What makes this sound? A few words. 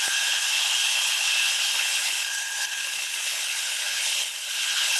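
power drill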